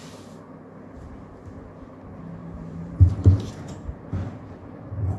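Hands rustling and smoothing a piece of cloth on a table. About two and a half seconds in there is a thump, followed by a few short scissor snips into the fabric.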